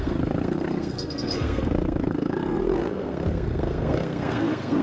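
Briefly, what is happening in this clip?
Enduro dirt bike engine being ridden hard on a dirt trail, its revs rising and falling again and again as the throttle is worked, with a few knocks and clatter from the bike over rough ground.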